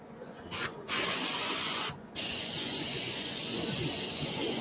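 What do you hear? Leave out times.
Ammo by Mig Jiménez AirCobra airbrush spraying.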